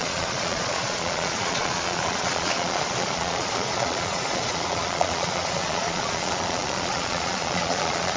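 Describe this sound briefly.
Mountain stream running over small rocky cascades.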